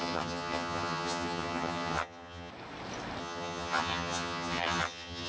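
Crunching steps in snow and a few sharp clicks over a steady outdoor hiss. The sound drops away abruptly twice, after a loud click a little before halfway and again near the end.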